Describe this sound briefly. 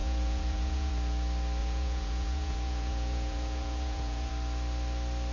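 Steady electrical mains hum over an even hiss, unchanging throughout, with no other sounds standing out.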